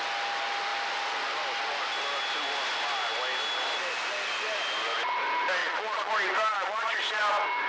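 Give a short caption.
CB radio receiver on channel 28 picking up distant skip stations: loud static with garbled, overlapping voices.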